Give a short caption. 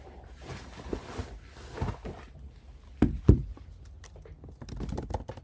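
Computer keyboard typing: scattered keystroke clicks.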